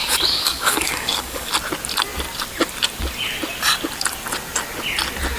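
A person chewing and biting a mouthful of stir-fried edamame and rice, with scattered short sharp clicks.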